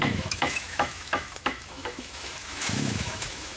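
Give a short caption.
Hand work on timber.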